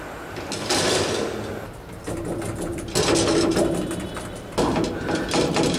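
Metallic clattering and rattling in an old cage lift with a collapsible grille gate. There is a short rush of sound about a second in, then rattling over a faint hum, and a run of quick clicks near the end.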